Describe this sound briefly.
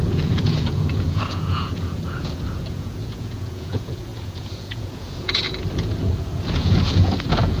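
Car road noise heard from inside the cabin.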